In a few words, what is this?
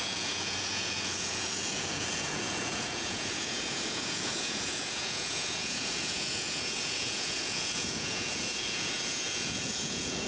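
train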